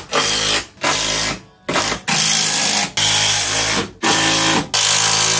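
Cordless drill driving screws through wooden floor strips into a van's ribbed sheet-metal floor, running in about seven short bursts of half a second to a second, each cut off sharply when the trigger is let go.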